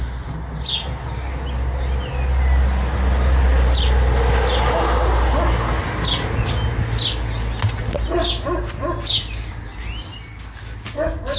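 Barn swallows calling: a series of short, high chirps that slide downward, repeating about every half-second. A low rushing noise swells and fades in the middle, with a sharp click about eight seconds in.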